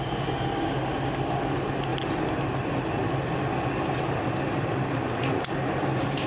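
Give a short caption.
Dubai Metro train running on elevated track, heard from inside the cabin: a steady hum and whine from the running gear over even rolling noise, with a few sharp clicks.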